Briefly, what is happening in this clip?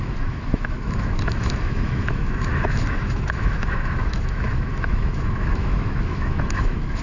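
Wind buffeting the microphone of a camera riding an inflatable tube towed at speed, with water spray and many short splashes and slaps against the tube.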